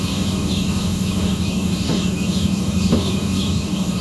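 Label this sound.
loader engine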